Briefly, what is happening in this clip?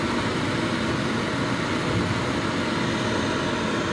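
Glass electric kettle heating water at about 65 °C, a steady hissing noise of the water warming toward the boil.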